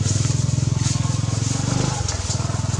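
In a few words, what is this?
engine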